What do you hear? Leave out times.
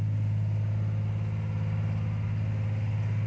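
Boat motor running at a steady speed, a loud, even low drone that holds the same pitch throughout.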